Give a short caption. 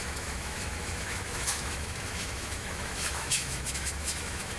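Car engine idling, a steady low hum heard from inside the car, with a few brief crackles of a paper napkin being handled.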